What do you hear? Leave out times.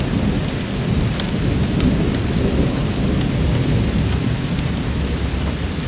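Thunder.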